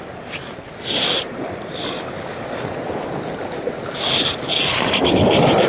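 Wind and water noise on a body-worn camera, with clothing rustling over the microphone and short swishes of fly line being stripped in through the angler's hand. The rustling and a run of small clicks grow louder about four and a half seconds in.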